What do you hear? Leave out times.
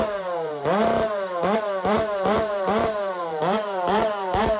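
Loud two-stroke chainsaw with an aftermarket tin-can muffler, its throttle blipped again and again.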